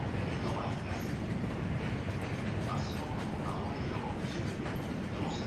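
A freight train of gasoline tank wagons passing, its steel wheels rumbling steadily on the rails.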